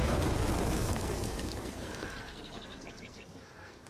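A grenade explosion: a sudden loud blast that fades away over the next three seconds or so, with faint ticking near the end.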